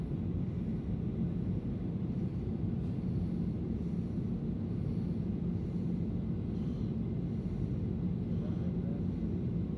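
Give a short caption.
Steady engine and airflow noise of a jet airliner heard inside the passenger cabin on approach, a low, even roar with a steady hum running through it.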